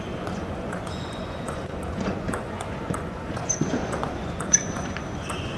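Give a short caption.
Table tennis rally: the celluloid ball clicks sharply off the rubber-faced bats and the table in a quick irregular back-and-forth.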